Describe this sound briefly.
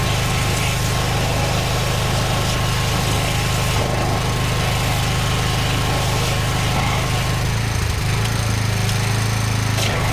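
Drain jetting machine's engine running steadily while its high-pressure hose jets the drain, with a constant hiss of water over the engine hum.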